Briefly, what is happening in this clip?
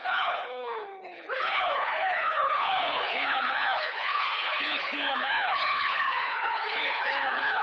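Wrestling crowd shouting and cheering, many voices yelling at once.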